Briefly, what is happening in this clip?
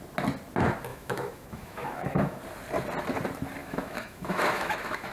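Cardboard shipping box being opened by hand: a few sharp knocks and scrapes from the flaps.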